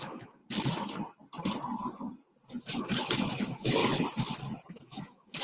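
Strands of round turquoise stone beads clicking and rattling against one another as they are handled, in irregular bursts with a short pause about halfway through.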